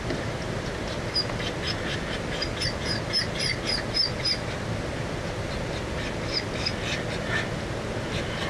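Animal chirping: a quick run of about a dozen short, high chirps over three seconds, then two more near the end, over faint light tapping.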